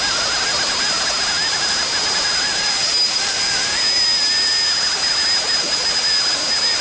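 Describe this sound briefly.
Dremel rotary tool on a flex shaft running with a steady high-pitched whine while a fine diamond burr grinds detail into a small piece of pine.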